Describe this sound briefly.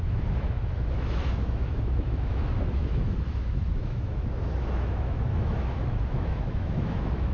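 Wind buffeting the microphone and water rushing past the hull of a motor trawler under way, a steady noise over a low continuous rumble.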